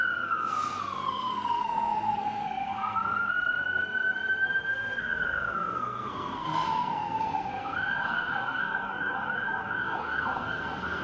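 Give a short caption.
Heavy fire-engine engine running and building up as the truck pulls out.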